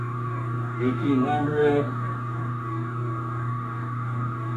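Rikon 1 hp 8-inch low-speed bench grinder running with no wheels fitted, at about 1,800 RPM: a steady hum with higher steady tones above it. A man's voice sounds briefly about a second in.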